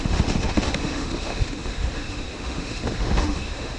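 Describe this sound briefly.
Mountain bike rolling down a rough, rocky and rooty trail: a continuous clatter of the bike and tyres over the ground.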